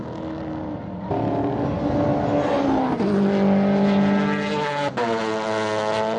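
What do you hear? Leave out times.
Race car engines of a V8 Holden Commodore and a Mazda RX-7 running hard around a circuit. Their pitch climbs through the gears and drops back at each shift, over and over, and the sound swells and eases as the cars pass and move away.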